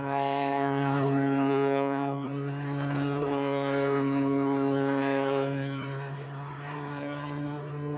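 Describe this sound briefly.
Extra 330 aerobatic plane's piston engine and propeller droning overhead as it manoeuvres, the pitch rising and falling with power and speed.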